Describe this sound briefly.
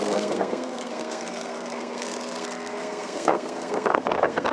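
A pickup truck running down the road, heard from its open bed: a steady engine hum under a constant rush of wind and road noise.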